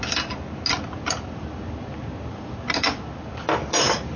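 A steel open-end wrench clinks against a clamp nut on a metal lathe as the nut is tightened. There are three light clinks in the first second and a half, then three sharper, louder metal clanks about three seconds in.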